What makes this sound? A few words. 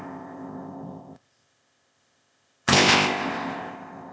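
rifle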